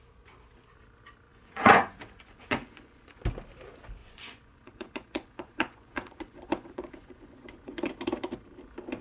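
A single thump about one and a half seconds in, then a run of small irregular clicks and scrapes as a screwdriver turns out the metal screws holding the stand bracket to the back of an LCD monitor's plastic case.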